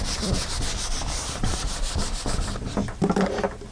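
Handheld eraser scrubbed back and forth across a whiteboard, wiping off marker drawing: a dry, steady rubbing that dies away near the end.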